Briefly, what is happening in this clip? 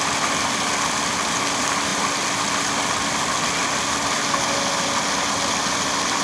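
Fountain jets spraying and splashing into a shallow basin: a steady rush of falling water, with a faint steady hum underneath.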